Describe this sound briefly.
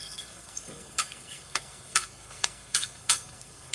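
Cooking work with pans and utensils.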